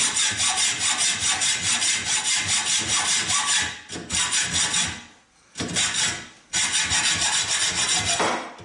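Hacksaw cutting through a solid stainless steel rod held in a vise, in rapid, hard back-and-forth strokes, with two short pauses in the second half.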